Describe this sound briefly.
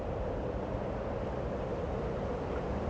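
A steady rushing noise with a deep rumble beneath it, unchanging in level.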